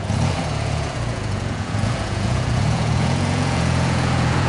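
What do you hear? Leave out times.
BMW R100RS sidecar's air-cooled flat-twin boxer engine, fitted with a custom exhaust, idling steadily with a few short throttle blips.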